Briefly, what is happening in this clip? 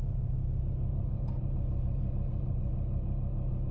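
Volkswagen T5 Transporter's engine idling steadily, a low hum heard from inside the cab.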